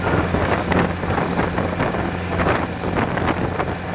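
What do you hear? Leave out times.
A Yanmar 52-foot boat under way at speed: its diesel engine running with a steady low drone, under the rush and splash of water spraying along the hull and wind on the microphone.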